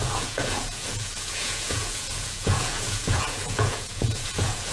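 A spatula stirring and scraping a pureed paste as it dry-fries in a pan without oil, with a steady sizzling hiss as its moisture cooks off. Short scraping strokes come roughly every half second.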